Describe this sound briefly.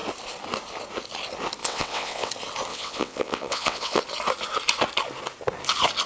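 Close-miked crunching and chewing of frost ice: dense crackles and crunches throughout.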